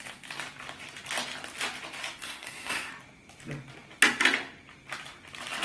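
A plastic snack wrapper crinkling as it is handled and cut open with scissors: a run of short rustles, with a louder crackle about four seconds in.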